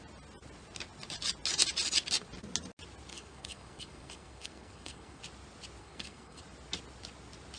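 Small sponge dabbed and rubbed over wet acrylic paint on a painting's surface. It starts with a short burst of scratchy rubbing, then goes on as faint, light dabs at about three a second.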